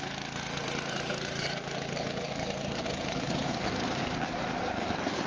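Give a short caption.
Yerf-Dog go-kart buggy's single-cylinder Tecumseh engine running steadily under throttle as the buggy drives over dirt.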